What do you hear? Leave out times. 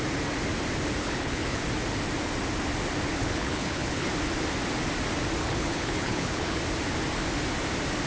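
Onboard audio of an FPV model plane in flight: loud, steady wind rush over the microphone, with the propeller's hum wavering slightly underneath.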